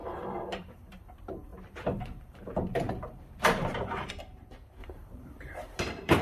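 Steel pry bar levering a lower control arm's bushing end out of its tight mounting bracket: scraping and clunks of metal on metal. Several sharp knocks stand out, the loudest about three and a half seconds and six seconds in.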